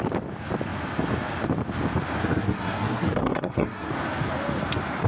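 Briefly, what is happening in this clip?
Wind buffeting the microphone of a moving vehicle, mixed with steady road and engine noise.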